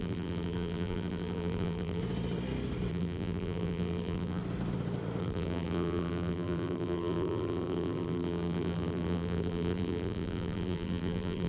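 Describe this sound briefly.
Motorcycle engine running as the bike is ridden, its pitch held steady at times and rising and falling with the throttle.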